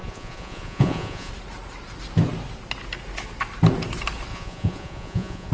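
Handling noise: soft thumps about once a second, coming a little faster near the end, with a cluster of small plastic clicks in the middle, as a Makita 18V lithium-ion battery is turned over in the hand.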